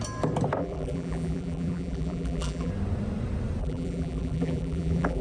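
A string of sharp metallic clinks and taps, several with a short ring, as metal tools and the internal parts of a motorcycle's rear wheel are worked loose, over a steady low rumble.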